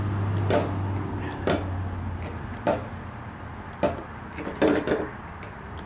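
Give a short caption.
Hand lever grease gun pumped into the Zerk fitting on a mower-deck blade spindle, greasing the spindle bearing.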